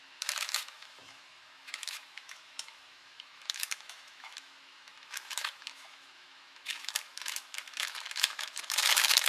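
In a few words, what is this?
plastic bag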